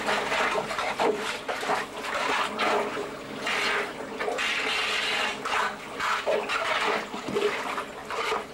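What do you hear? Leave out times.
Water trickling and splashing, unevenly, as it seeps into an underground bunker and floods it.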